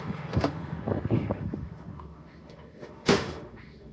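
A glass shop door with a metal push bar being pulled open, with clicks and knocks from the handle and latch, while the outdoor hum fades as the door swings shut. About three seconds in comes one short, sharp thump, the loudest sound here.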